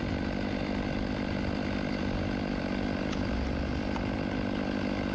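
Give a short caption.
John Deere 648H skidder's diesel engine running steadily as it moves through the woods dragging logs.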